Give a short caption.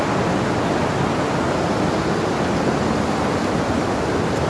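Fast, shallow mountain river rushing over boulders and rocks: a steady, even rush of water.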